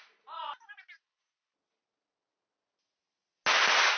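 A small firework strapped to a toy action figure going off: two short, sudden bursts with fading hiss, one at the very start and another about three and a half seconds later, with silence between.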